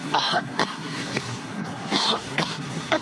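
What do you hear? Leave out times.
A young woman crying, with short irregular sobs, sniffs and catches of breath.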